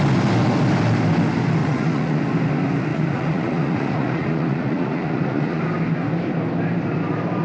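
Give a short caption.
A field of DIRT Big Block Modified race cars with big-block V8 engines racing at speed, a dense, unbroken wall of engine noise.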